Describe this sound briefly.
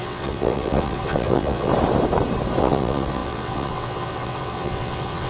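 JCB 3DX backhoe loader's diesel engine running steadily while the backhoe digs soil and swings to dump it into a truck, its note rising and falling with the hydraulic load. It has louder, rougher spells.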